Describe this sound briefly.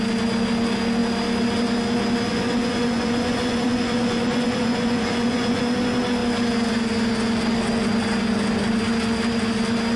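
DJI F450 quadcopter's brushless motors and propellers humming steadily in flight, heard from the camera mounted on the frame, with a thin high whine above.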